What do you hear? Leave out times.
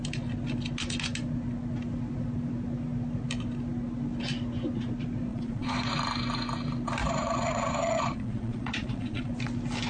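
A cockatoo confronting a toy dinosaur.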